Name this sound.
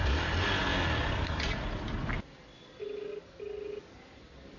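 phone ringback tone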